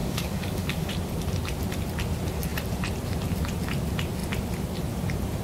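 A tabby cat eating chunks of wet cat food from a cup: faint, irregular chewing clicks, a few each second.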